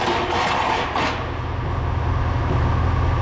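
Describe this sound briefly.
Diesel tractor engine idling steadily, its low note shifting a few times.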